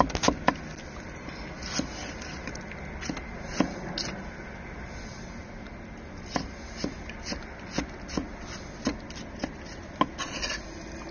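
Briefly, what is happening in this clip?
Large kitchen knife chopping tomatoes on a thick wooden log-slice board, the blade knocking the wood in irregular strokes.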